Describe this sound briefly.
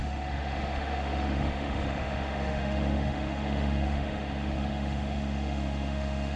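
Vermeer 725 mini skid steer's engine running steadily, with a couple of brief swells in level.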